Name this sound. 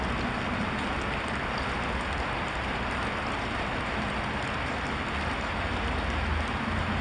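background noise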